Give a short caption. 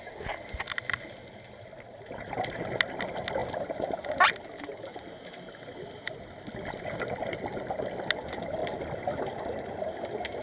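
Underwater scuba breathing.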